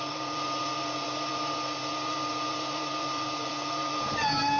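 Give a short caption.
Spinogy X22 CNC spindle, spinning at 17,500 RPM, milling with an end mill: a steady high-pitched machining whine.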